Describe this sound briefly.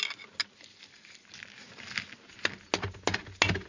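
Hammer tapping a pry bar wedged under the lip of an old rear axle seal in a Dodge Ram 2500 wheel hub, in runs of sharp taps with short pauses. The bar is being worked around the hub to lift the seal out of its bore.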